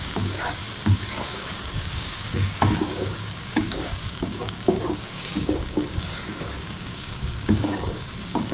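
Boiled potato chunks in tomato and tamarind paste sizzling in oil in a nonstick wok on medium flame, with a steady hiss. A wooden spatula scrapes and knocks against the pan at irregular intervals as the potatoes are stirred and fried.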